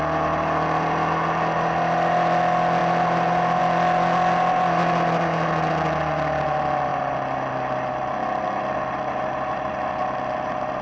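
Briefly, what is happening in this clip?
Formula Vee race car's air-cooled Volkswagen flat-four engine at racing speed, heard close up from onboard. The note climbs under acceleration and drops as the driver lifts and shifts.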